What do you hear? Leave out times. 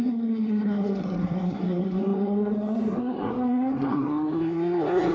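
BMW S1000RR inline-four sportbike engine at racing revs, heard from on board, with wind noise.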